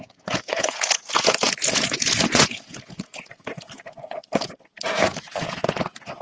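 Trading-card pack wrappers being torn open and handled, foil and plastic crinkling in irregular bursts, busiest in the first half and again about five and a half seconds in.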